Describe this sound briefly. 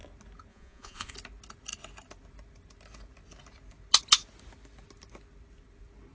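Light clicking and tapping of a plastic toy-brick house's door as a small parrot pushes it open and it swings shut.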